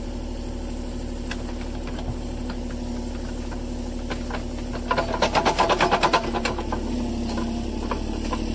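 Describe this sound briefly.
An engine running steadily.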